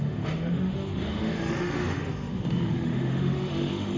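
A motor engine running steadily with a low hum, over outdoor street noise; a brief clatter about half a second in.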